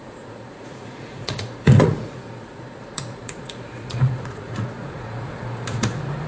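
Metal tweezers and small phone parts clicking and tapping as a power-button flex cable is handled and fitted into a phone's frame: a series of sharp, irregular clicks, the loudest about two seconds in.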